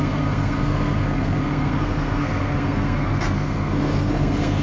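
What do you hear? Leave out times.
Deutz-Fahr 8280 TTV tractor's six-cylinder diesel engine being started, heard from inside the cab: a few clicks.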